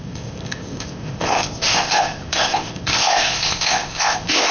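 A slotted metal spoon stirring and scraping whole spices (dried red chillies, coriander seeds, dal and curry leaves) as they roast on a flat tawa. It comes as a string of six or seven short rustling scrapes that start about one and a half seconds in.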